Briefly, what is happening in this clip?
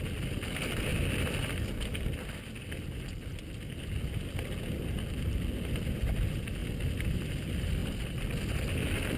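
Downhill mountain bike rolling fast over a loose, rocky dirt trail.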